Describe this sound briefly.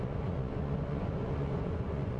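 Mitsubishi Space Star 1.2's three-cylinder engine droning steadily at high revs, heard inside the cabin, as the car runs flat out near its top speed of about 160 km/h. Wind and tyre noise on a wet road run underneath.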